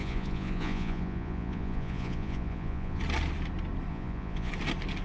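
Paper bag and plastic packaging rustling and crinkling as a hand rummages inside the bag, with louder crinkles about three seconds in and near the end. Under it is a steady low hum from the car.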